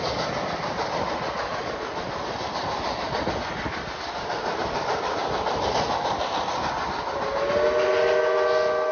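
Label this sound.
steam train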